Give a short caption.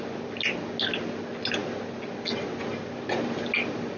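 Close-miked eating sounds: a dozen or so sharp, wet smacks and clicks from chewing and handling sauce-soaked king crab meat.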